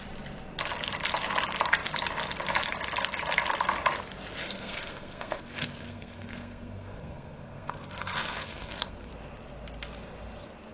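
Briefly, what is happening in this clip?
Close-up food-prep sounds of a breaded cutlet being deep-fried.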